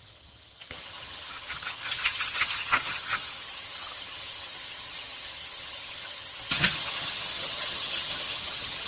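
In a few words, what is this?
frying pan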